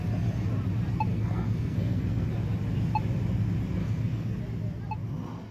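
Decorated parade cars and trucks rolling slowly past, their engines making a steady low rumble, with voices in the background. A short high beep repeats about every two seconds, and the sound fades out at the very end.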